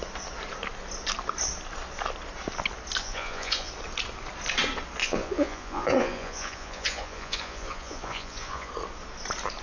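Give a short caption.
Close-miked eating sounds.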